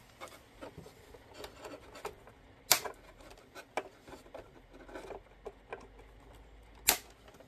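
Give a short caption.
Side cutters snipping wires off a circuit board, with small handling clicks and rustles between cuts.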